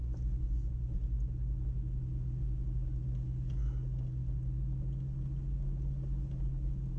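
Toyota Tacoma pickup driving on a dirt and gravel mountain trail, heard from inside the cab: a steady low engine and tyre rumble, with a few faint clicks.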